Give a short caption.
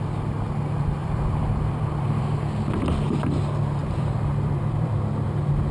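Boat motor running steadily at low speed, a low even hum.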